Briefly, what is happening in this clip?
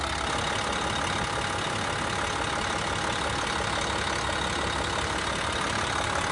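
2001 International 4900 truck's diesel engine idling steadily with the hood open.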